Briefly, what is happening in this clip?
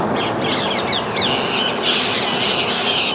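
Parrots squawking over and over in short, harsh, sliding calls, raising alarm at a snake in the tree near their young.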